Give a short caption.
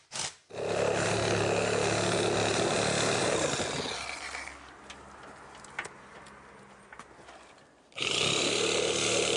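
Corded drill boring holes through vinyl siding and the wood wall behind it, running in long stretches broken by a few short trigger pulses and pauses.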